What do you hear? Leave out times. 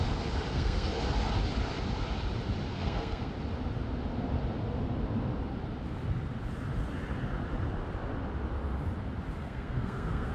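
Twin-engine widebody jet airliner on landing approach passing low and close.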